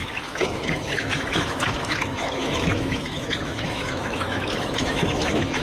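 A spatula stirring ground beef and tomato-sauced penne in a metal sheet pan: wet squishing and slopping, with scattered small irregular clicks of the spatula against the pan.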